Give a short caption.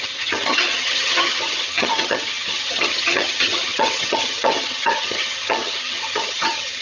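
Sliced onions, green chillies and whole spices sizzling in hot oil in an aluminium pressure cooker.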